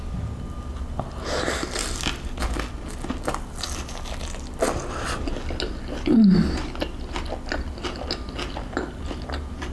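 Close-up eating sounds: a crisp-crusted taco empanada being bitten and chewed, with crunching and many small wet mouth clicks. A short hummed 'mm' from the eater about six seconds in.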